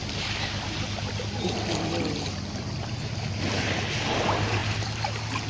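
Small sea waves washing and trickling around shoreline rocks, swelling and fading, over a steady low hum.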